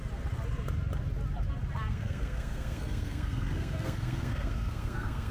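Busy street-market ambience: scattered background voices of vendors and shoppers over a low, steady rumble of motorbike traffic.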